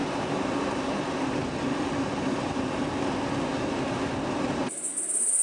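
Steady road and engine noise heard from inside a moving car. About four and a half seconds in it cuts to outdoors, where insects keep up a high-pitched, steady drone that is loudest at first.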